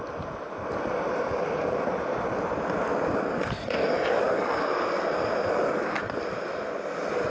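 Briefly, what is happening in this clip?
Skateboard wheels rolling on smooth concrete close to the microphone: a steady rumble, with a sharp clack now and then as the wheels cross joints between the slabs.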